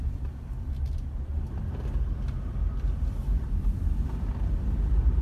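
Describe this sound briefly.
Car engine and tyre rumble heard from inside the cabin of an automatic car being driven.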